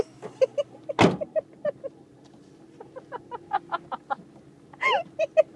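A single loud bang about a second in, amid a run of short, quick animal calls repeated a few times a second.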